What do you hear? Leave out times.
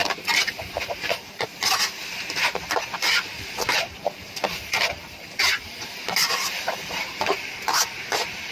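Metal spatula scraping and clinking against a metal wok as chicken pieces and spice paste are stirred.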